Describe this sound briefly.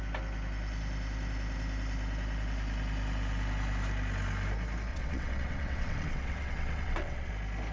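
Skid steer loader's diesel engine running steadily under hydraulic work.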